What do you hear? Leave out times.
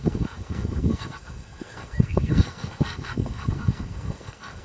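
Wind buffeting the microphone in irregular low gusts, with a run of short, repeated sounds over it.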